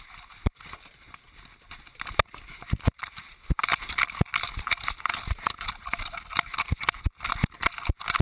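GoPro camera slung on a running English setter, jostling and bumping: a rapid, uneven string of knocks and thuds from the camera and the dog's paws on wooden deck boards, with rubbing noise between them that grows busier about three and a half seconds in.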